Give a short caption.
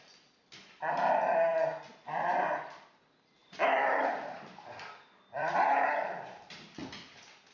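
Great Dane and Rhodesian Ridgeback puppies barking and growling as they wrestle in play.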